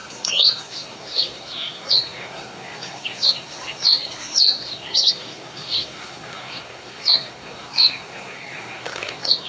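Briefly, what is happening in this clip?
Male common reed bunting singing.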